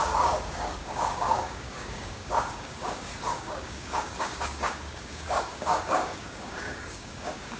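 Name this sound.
drawing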